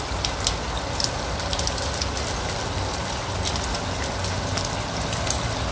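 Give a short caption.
Steady rain with water trickling and splashing down a metal rain chain hanging from a roof eave, scattered sharp drips and clicks throughout.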